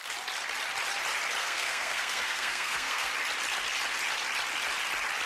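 Audience applause, steady and dense, cutting off abruptly near the end.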